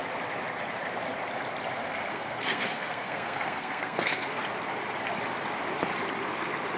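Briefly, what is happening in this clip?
Shallow river flowing over rocks and gravel: a steady, faint rushing hiss.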